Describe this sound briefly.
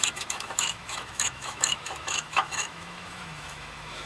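A Ford Windstar front brake caliper being worked off the rotor and bracket by hand, metal on metal.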